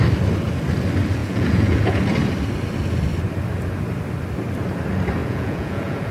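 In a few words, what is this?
wind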